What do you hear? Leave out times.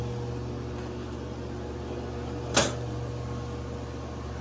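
1953 Fedders Weather Bureau window air conditioner running with a steady motor hum.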